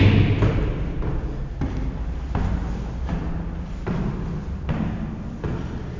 River, street, hotel - Before the Concert
Walking & talking. Text:
This riverside is so mysteriously awesome. I found another access. There's a bamboo field and some ancient trees bowing above the river which seems to be deep because I can't see the bottom, yet the water is clear. The fish in the river are so big, hardly measurable with arms-length! I can't believe seeing it in the open nature.... I've never seen anything like this in Estonia. I think these fish would weigh around 20 kilos. I see one now as I speak - floating in the water, upper fin next to the head reaching out of the water, sunbathing, like these elderly people up on the balcony there. The big trouts, big in the Estonian sense, you can see their flocks here... I'm going back to the street.
After having been hiking up and down and up and down in the mountains of Bad Urach, these little ups and downs of this Mediterranean city seem nearly insignificant. It's only about thirty miles to Saint Tropez, by the way.
Here it is, my hotel corner.